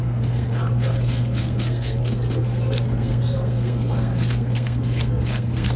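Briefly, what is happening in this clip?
Hands rustling and rubbing the fabric outfit of a small plastic fashion doll as it is turned and handled, in a run of irregular soft clicks and rustles. A steady low hum sits underneath.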